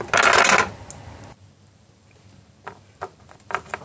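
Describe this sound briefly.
Light, irregular clicks of a small plastic toy figurine tapped against a hard tabletop as it is hopped along by hand.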